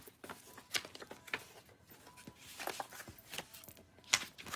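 Stack of paper cards being shuffled and handled by hand: irregular soft flicks and paper rustles.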